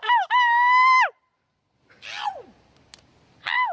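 High-pitched falsetto hoots called out to other people. First two short falling whoops and a long held call that cuts off abruptly, then after a gap two more falling calls.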